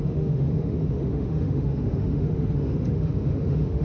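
Steady low rumble of an Airbus A320 in flight, heard inside the passenger cabin: engine and airflow noise, even throughout with no change.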